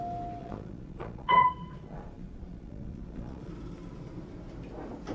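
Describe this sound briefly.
Otis hydraulic elevator car arriving and cycling its doors.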